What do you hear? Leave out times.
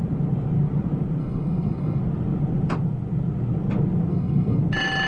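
Low steady rumble of an electric train running on the rails, heard from the driver's cab as it slows into a station.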